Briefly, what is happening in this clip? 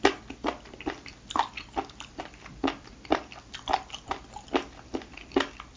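Close-up chewing of raw penis fish (fat innkeeper worm): a dense run of wet mouth clicks and smacks as the rubbery flesh is bitten and chewed.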